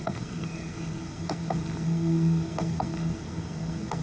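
Steering-wheel menu scroll button on a 2018 Ram clicking as it is pressed to scroll through the dash display: four pairs of quick clicks, just over a second apart, over a faint steady hum.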